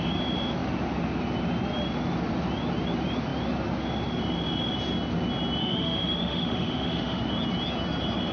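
Fire trucks' engines running steadily at the fireground, a loud continuous drone with a low hum. Short high-pitched rising chirps come in quick runs of three or four over it, with a few longer high tones.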